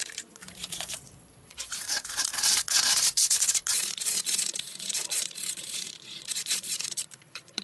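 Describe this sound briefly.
A screwdriver prying and scraping at the rusty cast-iron casting of a geared-head drill press, in irregular scrapes and sharp metal clicks.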